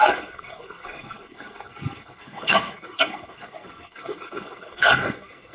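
Steel spoon clinking against a stainless steel bowl while scooping up liquid, four sharp clinks at uneven intervals.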